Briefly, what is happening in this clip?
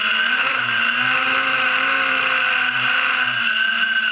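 FPV racing quadcopter's brushless motors and propellers whining continuously, heard from the onboard camera, the pitch rising and falling with the throttle as the drone weaves through the course.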